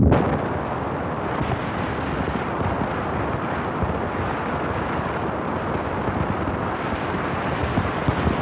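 Wind rushing over a phone's microphone held out of a moving car's window, a loud steady rush mixed with the car's road noise.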